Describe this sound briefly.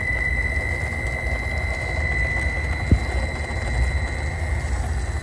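Traxxas TRX-4M mini RC crawler's electric drivetrain whining steadily at a high pitch as it crawls slowly over rocks.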